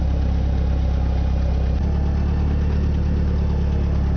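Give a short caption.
1967 International Harvester 424 tractor's four-cylinder engine running steadily, heard close up from on board, while the tractor pulls a grading blade along a gravel driveway.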